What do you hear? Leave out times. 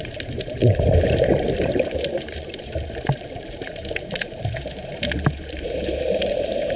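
Scuba diver breathing through a regulator underwater: a short hiss on each inhale.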